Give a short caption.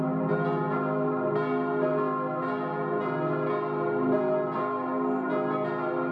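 Church bells from a tower peal of four bronze bells tuned C, E-flat, F and A-flat, cast in 1897 by the Rüetschi foundry in Aarau. Several bells swing and strike together in a continuous, overlapping peal, each stroke hanging on in a long ring.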